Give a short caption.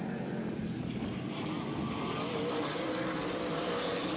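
A pack of super late model stock cars racing past, their V8 engines running hard.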